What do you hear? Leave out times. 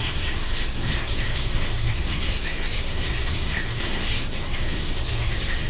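Breadcrumbed dory fillets shallow-frying in about an inch of sunflower oil at medium heat: a steady, fine crackling sizzle of bubbling oil.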